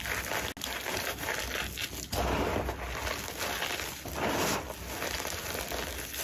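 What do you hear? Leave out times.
Gym chalk crushed and crumbled by hand: blocks broken apart and soft powdery chunks crunching between the fingers, irregularly.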